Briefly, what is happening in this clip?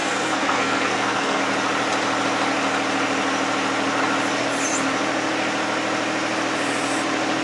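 John Deere 1025R compact tractor's three-cylinder diesel engine running at a steady speed.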